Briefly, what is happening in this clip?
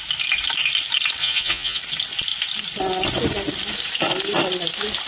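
Chicken seekh kebabs sizzling and crackling as they fry in hot oil in a non-stick frying pan.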